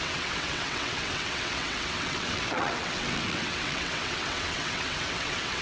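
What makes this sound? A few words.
factory noise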